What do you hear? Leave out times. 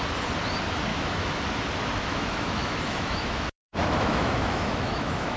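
Steady rush of flowing water.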